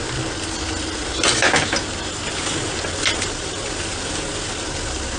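Hands working soft milk peda dough on a steel plate, with a few light metallic clinks: a short cluster about a second in and a single clink about three seconds in.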